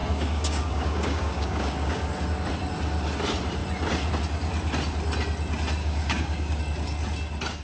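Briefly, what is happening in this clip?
Diesel freight locomotive horn sounding the grade-crossing warning.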